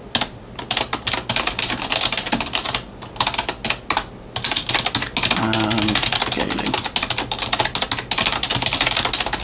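Typing on a computer keyboard: a fast, irregular run of key clicks with a few short pauses.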